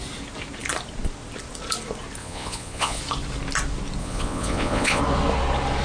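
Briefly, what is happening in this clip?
Chewing a very tough, chewy candy: irregular clicks and smacks of the jaws working hard on it.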